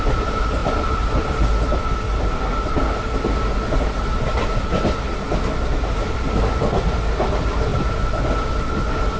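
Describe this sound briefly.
WCAM-1 electric locomotive's traction motors whining steadily under power as the train gathers speed, the pitch creeping slightly higher. Beneath it are the rumble and irregular clatter of wheels on the rails.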